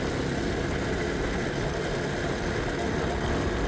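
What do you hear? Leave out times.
ATV engine running steadily as it rides along.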